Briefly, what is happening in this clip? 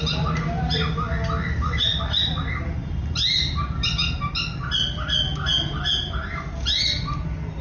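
Cockatiels chirping and chattering in a cage.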